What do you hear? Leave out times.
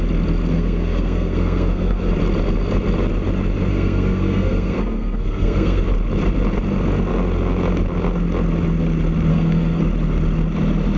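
Briggs & Stratton LO206 four-stroke single-cylinder kart engine running hard at racing speed, heard from the kart itself.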